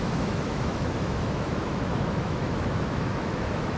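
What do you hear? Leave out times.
Steady noise of ocean surf breaking on a beach, mixed with wind rumbling on the microphone.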